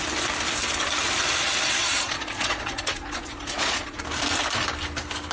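Dry spiral pasta pouring from a plastic bag into a pot of boiling water: a steady rattling rush for about three seconds, then scattered clicks as the last pieces drop.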